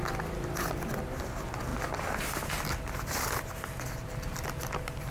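Plastic packaging and paper crinkling and rustling as they are handled, with scattered clicks and a denser rustle around the middle.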